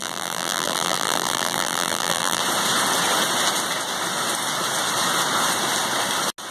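Heavy hail mixed with rain pelting potted plants, leaves and paving: a dense, steady hiss. It cuts out for an instant about six and a half seconds in.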